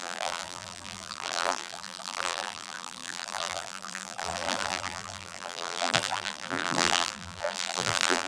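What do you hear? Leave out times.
Stream water trickling over rocks.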